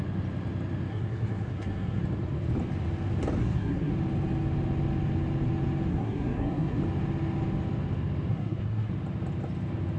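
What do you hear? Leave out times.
Cummins ISL9 diesel engine of a NABI transit bus, heard from inside the bus while it drives.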